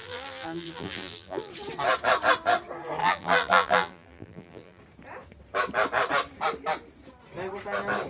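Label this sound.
fowl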